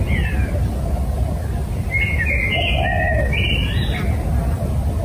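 Birds chirping in two short bouts of quick, gliding notes, one near the start and a longer one around the middle, each with a lower note beneath it, over a steady low background rumble.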